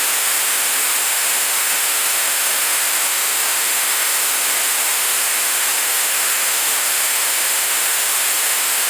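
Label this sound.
rocket engine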